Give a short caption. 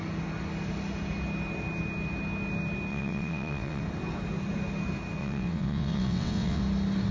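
Heavy construction machinery: a steady low engine rumble.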